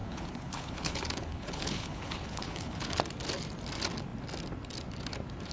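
Rustling and handling noise from a handheld phone being carried, with scattered soft clicks and scuffs and one brief sharp squeak about three seconds in.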